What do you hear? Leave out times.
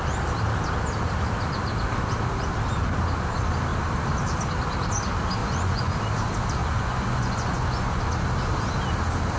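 Outdoor field ambience: wind rumbling on the microphone, with faint bird chirps scattered through.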